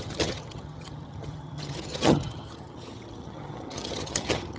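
Small fish being picked up off concrete and dropped into a thin plastic shopping bag: the bag rustles and crinkles, with a few sharp knocks, the loudest a little past two seconds in.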